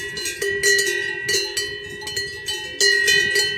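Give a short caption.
Neck bells on several grazing cows clanking in an uneven, unbroken jangle, their ringing tones overlapping.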